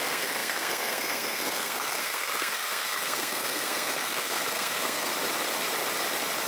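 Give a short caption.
Homemade corn grinder built from a pressure cooker running steadily with a loud, even noise while grinding dried corn kernels.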